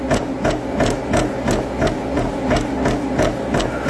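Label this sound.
knocking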